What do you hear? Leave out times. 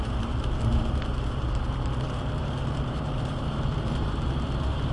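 Steady road noise inside a car on a wet highway: a low rumble of engine and tyres, with the hiss of rain and spray on the wet road and windshield.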